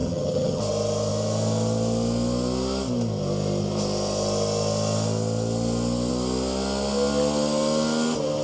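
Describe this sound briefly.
Suzuki V-Strom 650's V-twin engine running through its stock exhaust, revved repeatedly: the revs rise sharply and fall back several times between steadier stretches near idle.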